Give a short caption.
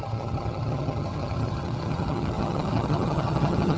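1999 GMC C7500 grain truck's engine running at idle.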